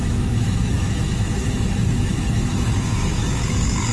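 Electric sole-grooving machine running with a steady low hum as the edge of a double leather sole is fed against it to cut the stitch channel.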